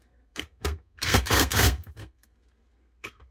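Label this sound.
impact driver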